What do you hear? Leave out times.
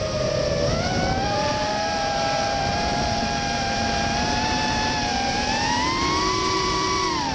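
FPV quadcopter's electric motors and propellers whining in flight.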